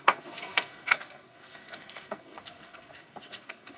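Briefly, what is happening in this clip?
Irregular light clicks, taps and rustling of a hand working among the plastic fan shroud and wiring-harness clips in an engine bay.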